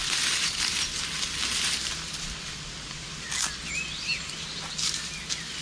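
Dry leaf litter on a forest floor rustling and crackling as a person steps and crouches in it, with one sharper crackle a little past the middle. A few short bird chirps come and go in the background.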